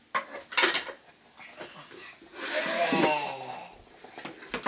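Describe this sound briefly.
Knocks and scrapes of a wooden storage drawer being handled and filled.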